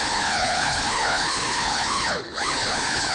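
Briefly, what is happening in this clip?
Small FPV drone's motors and propellers whining, the pitch rising and falling constantly with the throttle.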